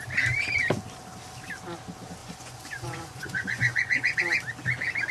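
Young domestic geese and ducks calling: one call about half a second in, then a quick run of short, high peeping notes over the last two seconds.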